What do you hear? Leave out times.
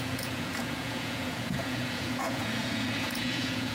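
Scattered faint clicks and taps of a computer keyboard and mouse over a steady low hum.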